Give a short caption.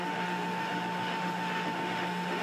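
Benchtop drill press motor running steadily, with a constant high-pitched whine over a low hum, while the bit is fed down to drill the weapon shaft hole through the robot's clamped frame pieces.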